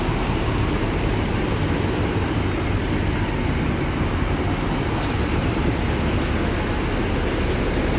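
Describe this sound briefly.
Steady rumble and hiss of road traffic, with no distinct events standing out.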